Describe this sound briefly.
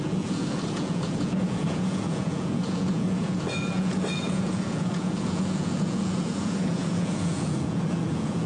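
A W2-class tram, built in the late 1920s, running along street track with a steady rumble.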